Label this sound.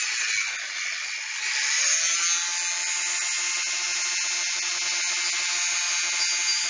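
angle grinder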